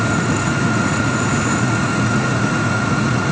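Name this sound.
milling machine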